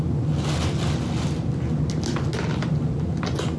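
Wet mouth sounds of eating the jelly-like pulp of a kiwano horned melon straight from the rind: a soft slurp about half a second in, then a few sharp smacks and clicks in the second half.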